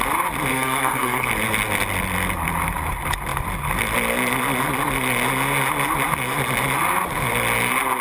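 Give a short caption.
KTM 450 SX quad's single-cylinder four-stroke engine revving hard and backing off again and again as it is ridden. Its pitch climbs and drops many times with the throttle and gear changes, heard up close from the handlebars.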